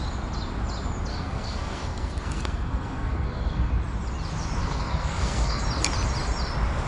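A small songbird singing runs of quick repeated high notes, twice, over a steady low outdoor rumble; a single sharp click comes about six seconds in.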